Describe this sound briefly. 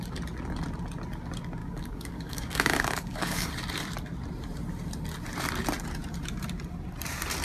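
Soft rustling and rubbing of a chiropractor's hands against a patient's neck, skin and clothing during hands-on neck work on a treatment table.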